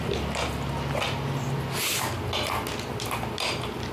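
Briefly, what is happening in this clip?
A metal spoon clinking and scraping on a wooden floor as a dog licks it and pushes it about with its muzzle and paws. The clinks come irregularly.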